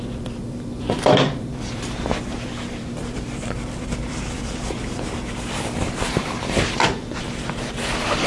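Hands rustling and handling heavy black trouser fabric while working on the waistband, with a short sharp sound about a second in and another about six and a half seconds in, over a faint steady hum.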